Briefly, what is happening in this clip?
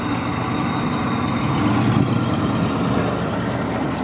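Ford F-150 pickup engine idling steadily.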